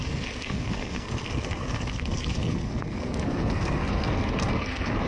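Mountain bike descending dirt singletrack at speed: wind buffeting the microphone, tyres rolling over the dirt and the bike rattling with many small clicks over bumps, growing louder as the speed builds.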